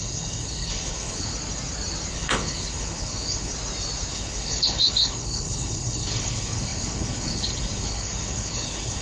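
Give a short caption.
A cricket chirping in a quick, even pulse, faint over a steady hiss. A handful of short, sharp clicks or taps stand out.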